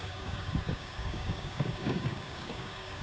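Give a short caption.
A boat's engine running with a steady hum, under irregular low thumps and gusts.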